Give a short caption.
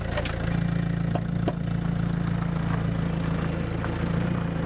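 Clicks and knocks of a key in a car door lock and the door.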